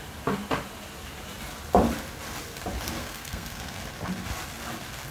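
Onion, garlic and ginger frying gently in oil in a non-stick pan, with a wooden spatula stirring and knocking against the pan a few times; the loudest knock comes about one and a half seconds in.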